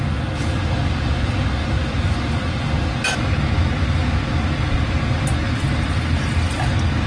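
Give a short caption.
Steady low kitchen rumble with a few sharp clanks of cookware on the gas stove.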